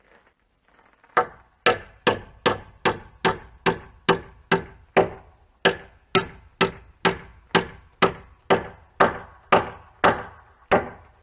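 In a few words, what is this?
hammer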